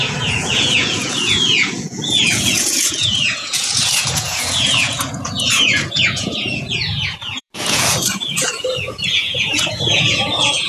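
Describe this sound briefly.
Chickens clucking over a constant, rapid high twittering of small birds.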